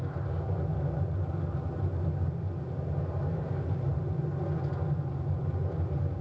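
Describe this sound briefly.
Movie soundtrack with a deep, steady spaceship engine rumble as a Star Destroyer passes overhead.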